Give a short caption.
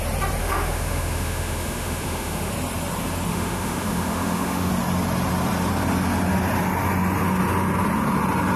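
Diesel engines of a box truck and a full-size coach labouring up a steep hill, growing louder as the bus comes close, over a steady hiss of tyres on the wet road.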